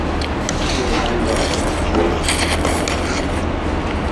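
Steady low hum of background noise in a small eatery, with a single sharp click a little under a second in and light clatter from the table.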